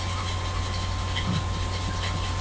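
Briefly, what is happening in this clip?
Craft-knife blade scraping along a pencil's graphite lead.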